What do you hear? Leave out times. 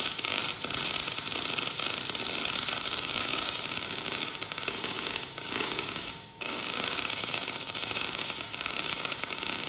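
Welding arc crackling steadily while a root pass is laid into the gap of a butt joint in thick steel plate.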